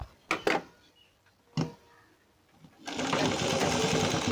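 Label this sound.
sewing machine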